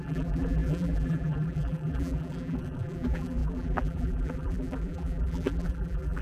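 Outdoor city ambience: a low, steady hum of distant traffic, with footsteps on a paved path and a few faint clicks.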